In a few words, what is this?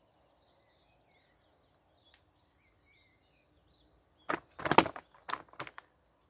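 birds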